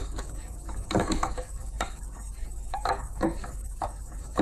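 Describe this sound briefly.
Irregular small clicks and taps of a loom hook working against the plastic pins of a Rainbow Loom as rubber bands are looped, over a steady low hum.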